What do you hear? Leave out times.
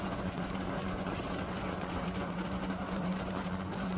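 Light aircraft engine and propeller running steadily in flight, with a strong steady hum and wind rush heard from the open cockpit.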